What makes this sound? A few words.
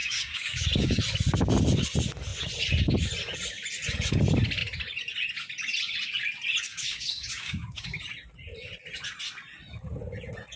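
budgerigar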